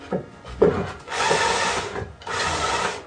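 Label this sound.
drill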